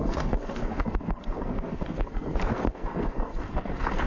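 Downhill mountain bike descending a dry dirt trail: knobbly tyres rolling over dirt and roots, with the bike clattering and knocking over bumps. Wind rumbles on the camera microphone throughout.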